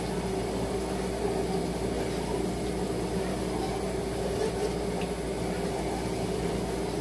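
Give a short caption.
Steady low machine hum with a few held tones, as from running medical or room equipment.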